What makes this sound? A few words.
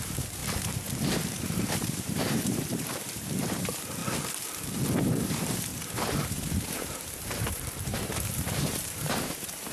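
footsteps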